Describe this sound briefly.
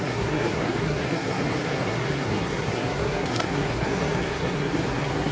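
Caulk gun squeezing out self-leveling sealant on an RV roof.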